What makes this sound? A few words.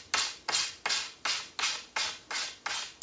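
rasping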